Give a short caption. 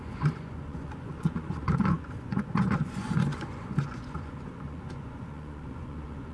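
Road vehicles at an accident scene.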